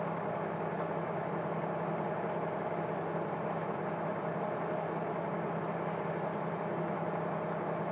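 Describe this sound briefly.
KiHa 200 diesel railcar's engine heard from the seat directly above it inside the closed-window passenger cabin, running at a steady, unchanging pitch, with a few faint clicks over it.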